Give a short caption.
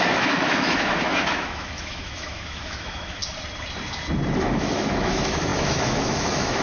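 Automatic car wash machinery running: rotating brushes scrubbing a car under water spray, a loud steady rumble and swish.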